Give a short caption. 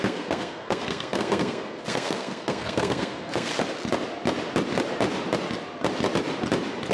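Dense aerial fireworks barrage.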